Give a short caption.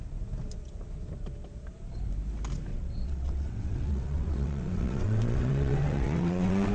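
Mazda RX-8's twin-rotor Wankel rotary engine, heard from inside the cabin. It rumbles at low revs.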